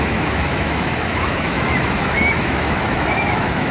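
Steady rush of ocean surf washing onto a sandy beach.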